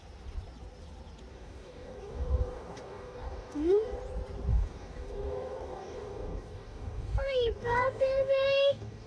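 A child's wordless voice, faint and drawn out through the middle, then louder and bending in pitch near the end. A few dull bumps are heard.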